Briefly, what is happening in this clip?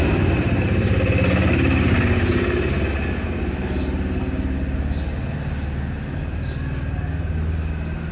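A steady low mechanical hum, a motor or engine running.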